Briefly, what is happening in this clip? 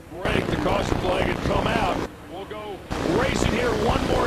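Dirt late model race cars' V8 engines running hard in a pack on a dirt oval.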